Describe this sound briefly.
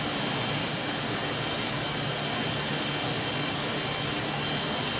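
Electric hair clippers running steadily, cutting short hair.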